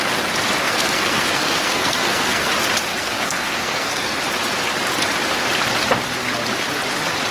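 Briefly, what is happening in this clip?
Heavy rain falling steadily on the open water of a reservoir, an even hiss.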